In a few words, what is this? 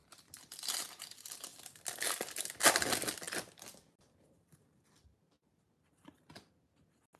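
card pack wrapper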